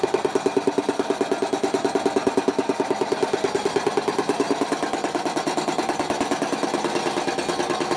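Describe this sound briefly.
Cricket bat knocking-in machine running, its mallet head striking the face of the bat in a rapid, steady hammering, compressing the willow to prepare a new bat for play.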